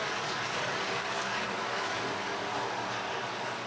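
A pack of dirt-track hobby stock race cars running down the far straightaway. Their engines are heard as a steady, distant drone that slowly fades.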